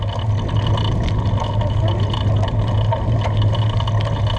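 Steady wind noise buffeting the microphone of a bicycle-mounted action camera, riding into a headwind.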